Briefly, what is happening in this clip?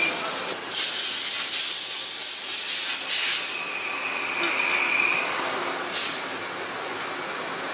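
CNC turning center cutting carbon steel in a run of separate operations (turning, grooving, turnmill drilling).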